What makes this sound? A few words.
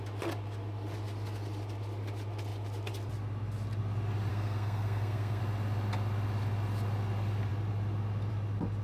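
faucet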